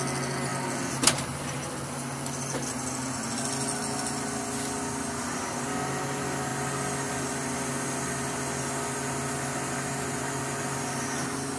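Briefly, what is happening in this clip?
Mobile crane's diesel engine running steadily under load while hoisting, heard from inside the cab.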